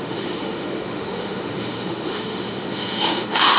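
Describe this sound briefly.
A toddler slurping milk through a drinking straw from a nearly empty cereal bowl, the straw drawing air with the last of the milk: two loud slurps.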